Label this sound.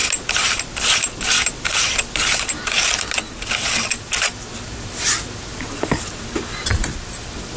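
lens ring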